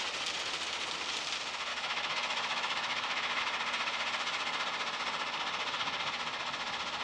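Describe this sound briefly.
Gravel-pit machinery running: the dense, steady clatter and rumble of a stone crusher and rock drill.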